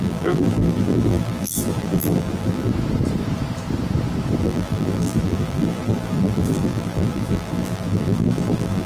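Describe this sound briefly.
Small steel fasteners, T-nuts and M5 screws, clicking and clinking against an aluminium rail and plate as they are handled and fitted, a few sharp clicks over a low rustle of handling.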